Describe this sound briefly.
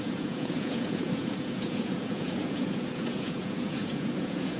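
Soft rustling and faint scattered ticks of sleeved trading cards being slid one by one from one hand to the other, over a low steady hum.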